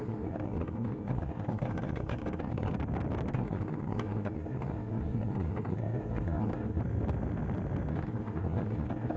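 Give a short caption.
Wind buffeting the microphone on a moving Yamaha Aerox 155 scooter, a loud, steady rumble, with the scooter's single-cylinder engine and CVT running steadily beneath it.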